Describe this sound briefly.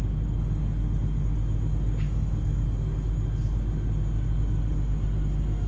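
Interior of an ES2G Lastochka electric train rolling slowly along a station platform: a steady low rumble from the running gear.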